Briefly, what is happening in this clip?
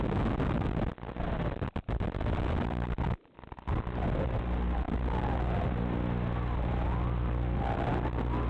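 FPV quadcopter's motors whining, the pitch wavering up and down with the throttle over a steady low buzz, heard through a lo-fi, muffled audio feed.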